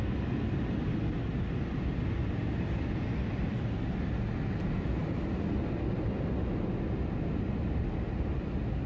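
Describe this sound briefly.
Automatic car wash heard from inside the car: a loud, steady rush of air and machinery from the drying blowers passing over the car. It eases off a little in the last part.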